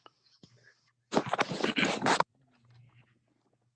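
Low steady electrical hum on the meeting's audio feed, broken about a second in by a loud, hissy, whisper-like burst of sound lasting about a second, with a few faint clicks near the start.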